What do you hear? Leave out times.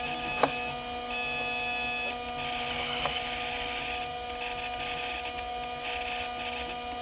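Steady electrical hum and whine made of several fixed tones, with patches of hiss, from the onboard keychain camera's audio on the model jet.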